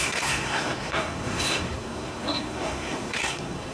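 Camera shutters clicking about five times, the loudest just after the start and about three seconds in, with a few short high beeps among them.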